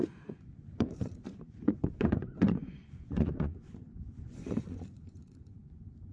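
Irregular knocks and thumps on a plastic fishing kayak, several loud ones about a second apart, thinning out near the end.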